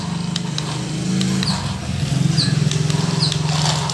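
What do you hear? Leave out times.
Small plastic toy cars running on a concrete floor.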